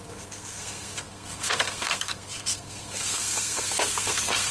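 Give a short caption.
Marker pen drawing lines on brown paper.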